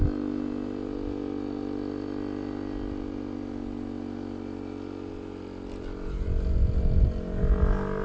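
Honda ADV 160 scooter's single-cylinder engine running steadily while riding. From about five and a half seconds in, wind buffets the microphone, growing loud and covering the engine near the end.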